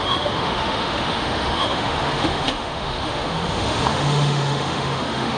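Street traffic at a town intersection: a steady hiss of road noise, with a passing vehicle's low engine hum swelling about three and a half seconds in.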